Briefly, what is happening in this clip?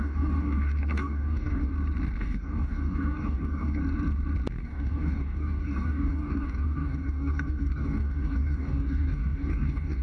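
Wind rushing over the microphone of a camera riding on a bicycle in a fast road descent: a loud, steady low rumble with a faint whistle above it and a few sharp clicks.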